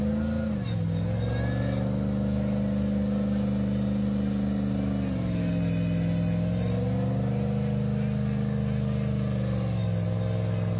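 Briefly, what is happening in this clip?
Off-road 4x4 competition truck's engine held at high revs, running loud and steady.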